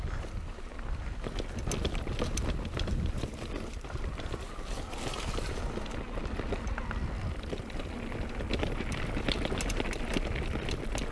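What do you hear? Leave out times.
Mountain bike riding down a dirt trail: wind buffeting the microphone and tyres rumbling over the ground, with frequent sharp clicks and rattles from the bike over bumps.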